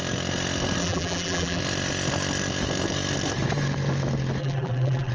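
Motorcycle engine running while the bike is ridden over a rough dirt track, heard from the rider's seat. About three and a half seconds in, the engine note steadies and gets louder.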